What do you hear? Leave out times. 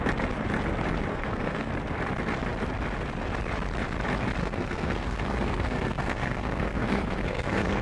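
Wooden roller coaster train running fast along its track: a continuous rumbling clatter of wheels on the wooden track, with wind rushing over the front-seat microphone.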